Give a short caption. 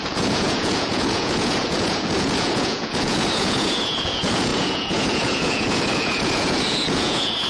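Fireworks display.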